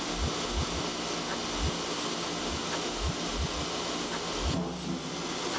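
Milking equipment around a DeLaval milk receiving jar running, a steady mechanical rush with irregular dull low thumps about once or twice a second.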